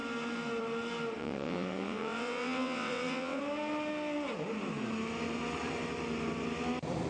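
Drag-racing motorcycle engine running at high revs: a steady engine note that climbs and wavers partway through, drops sharply, then holds again before breaking off abruptly near the end.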